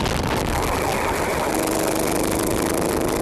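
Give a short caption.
Go-kart engine heard from the kart itself while it laps, running hard at high revs.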